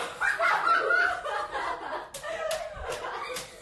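Girls' voices and laughter, then four sharp hand slaps in quick succession in the second half.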